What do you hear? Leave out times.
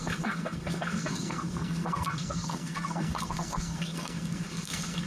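Chickens clucking.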